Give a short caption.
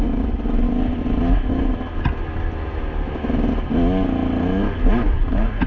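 Dirt bike engine revving up and down over and over as it is ridden along a rough trail, with scattered clattering knocks.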